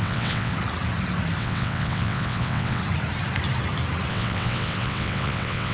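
Outdoor backyard garden ambience: a steady low rumble, with a few faint, short, high chirps.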